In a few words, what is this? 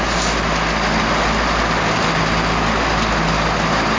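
footsteps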